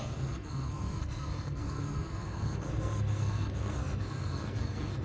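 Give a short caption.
Small geared DC motors of a wheeled robot car whirring steadily as it drives, with a few faint clicks.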